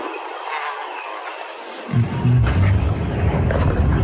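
The concrete pump's diesel engine running at a steady idle, a low rumble; the rumble drops away for about the first two seconds, leaving a thin hiss, then comes back.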